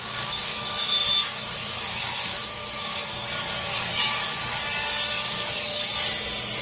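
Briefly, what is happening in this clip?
Table saw running and ripping a board to width.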